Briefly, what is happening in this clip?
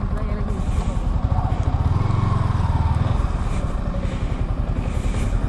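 Yamaha R15 V4 sport bike's 155 cc single-cylinder engine running while riding, its note rising and falling a few times with the throttle, over wind and road noise.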